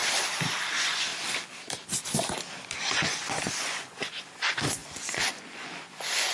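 Camera handling noise: several stretches of rustling hiss broken by scattered sharp clicks and knocks, the loudest about four and a half seconds in.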